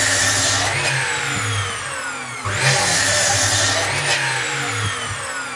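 Electric mitre saw slicing discs off a tree branch, twice: each cut is a loud burst of the spinning blade tearing through the wood, followed by the motor's falling whine as the blade spins down.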